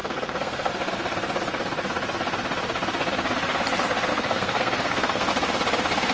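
C2 narrow-gauge steam locomotive working out of sight, a fast, even beat of exhaust that slowly grows louder as it approaches.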